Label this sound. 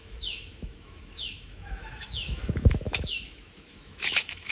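bird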